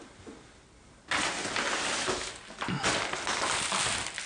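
Crinkling of a clear plastic packaging bag being picked up and handled. It starts about a second in, after a near-quiet moment.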